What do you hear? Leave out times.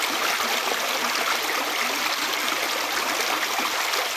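Shallow river running over rocks.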